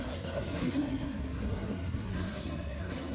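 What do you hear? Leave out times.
Double-stack intermodal freight cars rolling past: a steady heavy rumble of steel wheels on rail, with thin high squeals from the wheels coming and going.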